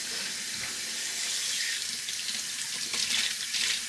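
Kitchen faucet running into the sink as dishes are washed under the stream, with uneven splashing that grows louder about three seconds in.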